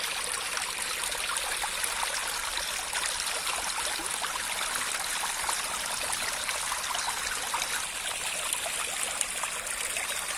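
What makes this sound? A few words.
stream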